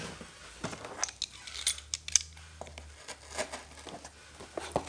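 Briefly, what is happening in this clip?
Corrugated cardboard rubbing, scraping and crackling under hands as a cardboard covering strip is pressed and fitted onto a curved cardboard edge.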